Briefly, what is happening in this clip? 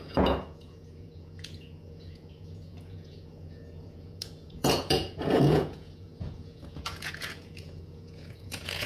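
A metal spoon clinking and scraping against a glass jar and small plastic portion cups as chunky applesauce is spooned out: a few sharp knocks with quiet gaps between.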